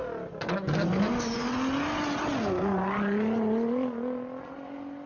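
Sports car engine revving hard in a burnout, with tyre squeal. The engine note climbs, dips about two and a half seconds in, then holds before fading out near the end.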